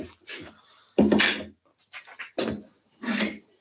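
Wooden boards being shifted and set down on a workbench: a run of short knocks and scrapes, the loudest about a second in and again near the end.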